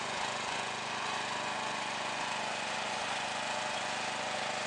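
Ride-on lawn mower engine running steadily as the mower drives across rough grass.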